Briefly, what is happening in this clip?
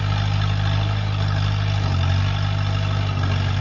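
Diesel engine of a small Komatsu crawler bulldozer running steadily as it pushes soil and rocks with its blade.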